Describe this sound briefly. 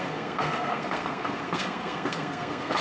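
Heritage railway passenger coaches rolling past, their wheels clicking over rail joints in an irregular clatter.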